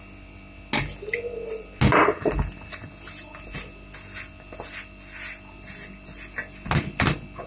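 Fingers rubbing and squeezing oiled refined flour in a steel bowl: a faint rustle repeating about twice a second, with a few sharp knocks against the bowl. The loudest knock comes about two seconds in, and two close together come near the end.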